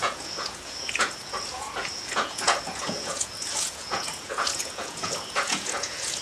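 Eating sounds: fingers mixing and squeezing rice and curry on steel plates, with chewing and lip smacks, heard as a string of short wet clicks. A thin high steady tone comes and goes behind them.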